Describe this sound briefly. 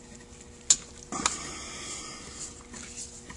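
Irregular small metal clicks, ticks and short scrapes of a screwdriver and loose parts against a Carter WA-1 carburetor's cast body as it is taken apart, over a steady low hum.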